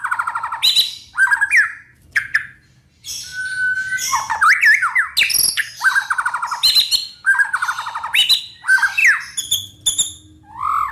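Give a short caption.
White-rumped shama (murai batu) singing.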